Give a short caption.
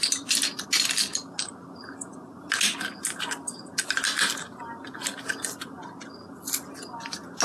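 Plastic LEGO bricks clicking and clacking as they are handled and pressed onto a baseplate: sharp, irregular clicks.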